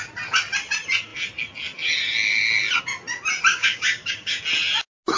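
Hamster squeaking: a quick run of short high squeaks, a held high squeal about one and a half seconds in, then more short squeaks. The sound cuts out briefly near the end.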